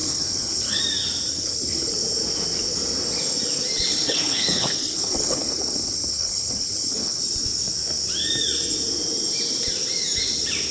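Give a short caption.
Steady shrill chorus of rainforest insects.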